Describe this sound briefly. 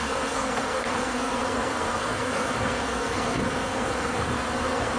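A honey bee swarm buzzing steadily, with many bees flying around their clustered swarm. A few soft knocks sound over the hum.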